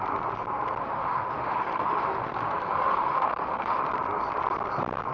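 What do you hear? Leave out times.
Steady road and cabin noise from a car driving on a wet street, recorded inside the car by a dashcam.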